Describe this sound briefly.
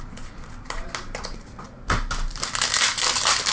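Foil wrapper of an Upper Deck hockey card pack crinkling and tearing as it is opened and handled by hand.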